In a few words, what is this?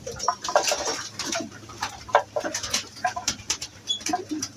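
pigeon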